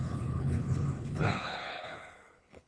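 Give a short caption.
Small birds chirping: a few short, high, falling chirps over a steady low hum.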